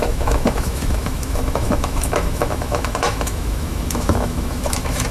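Light, scattered clicks and taps of hands handling the plastic parts of an opened ASUS R103BA laptop and a small screwdriver, with one sharper tap about three seconds in.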